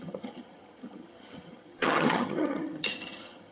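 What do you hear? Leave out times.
Hard plastic clicking and knocking as the plastic drip pan under a dishwasher is forced with hands and a screwdriver.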